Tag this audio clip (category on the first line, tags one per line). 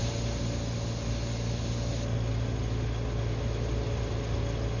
Sound effects > Other mechanisms, engines, machines
air
car
fill
loop
Phone-recording
tire
up